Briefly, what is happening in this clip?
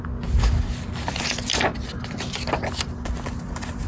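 Hands handling a VHS tape and its paper inserts: light rustling of paper and small clicks.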